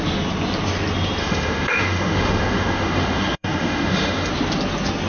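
A hand mixing chunks of marinated beef with a little water in a pot: soft wet squishing with light scattered clinks against the pot, and one sharp metallic clink about one and a half seconds in.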